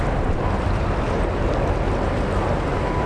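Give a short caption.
Waterside wind buffeting the microphone, with water washing and a steady low rumble from a large container ship passing close by.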